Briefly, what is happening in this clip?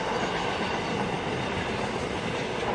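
Container freight train's wagons rolling past close by: steady noise of the steel wheels running on the rails.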